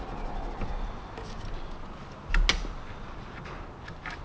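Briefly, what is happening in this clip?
Pencil marking plywood with a tape measure held against it: quiet scratching and small clicks.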